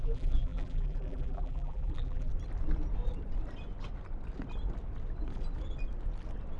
Hamnslåtten, Höga Kusten. Boat moorings.
Boats moored in small port.
Mjällom, Sweden